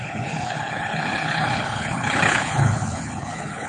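Motor traffic: vehicle engines running with a steady low rumble, swelling louder a little before three seconds in.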